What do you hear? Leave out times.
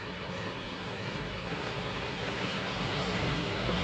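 Sea surf washing and breaking in the shallows.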